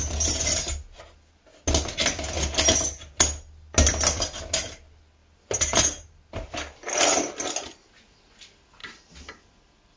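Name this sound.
drill bits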